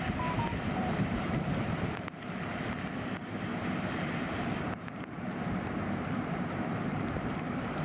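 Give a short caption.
Steady noisy rumble of a fire engine running at a car fire. A hose stream is spraying water onto the burning car, and there is a hiss and scattered crackles throughout.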